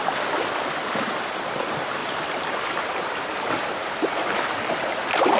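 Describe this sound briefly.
Shallow creek water running steadily over gravel and rocks.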